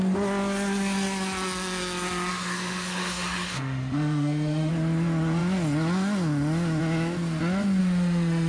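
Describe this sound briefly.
Off-road race vehicles' engines revving hard.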